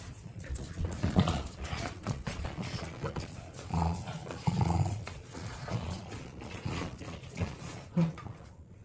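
Two small dogs, a pug and a Pekingese, moving about on a hard floor: many quick ticks of claws and feet, with a few short low dog noises around the middle. It quietens near the end.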